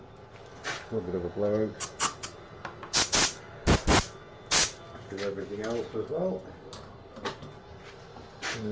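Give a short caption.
Abrasive paper sanding the inside of a chestnut goblet turning on a wood lathe.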